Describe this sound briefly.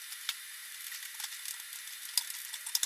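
Metal tongs being levered by hand in a bench vise.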